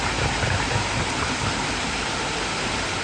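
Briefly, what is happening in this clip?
Steady rushing hiss of a waterfall.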